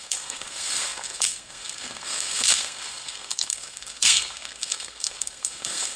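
Dead branches and twigs being snapped off trees by hand for kindling: a series of sharp cracks with twiggy rustling in between.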